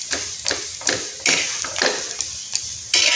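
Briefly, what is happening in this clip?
Metal spatula scraping and tapping on an iron tawa as a ghee-coated paratha is turned over and pressed, in a string of irregular short clicks and scrapes, with faint sizzling of the ghee on the hot griddle.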